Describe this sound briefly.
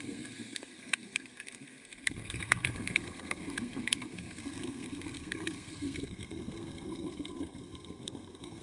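Scuba regulator exhaust bubbles gurgling underwater, heard through a camera housing as long stretches of low rushing noise.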